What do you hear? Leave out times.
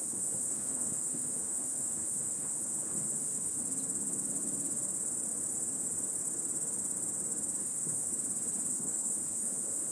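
A chorus of cicadas singing in one continuous, shrill, high-pitched drone that holds steady without pauses.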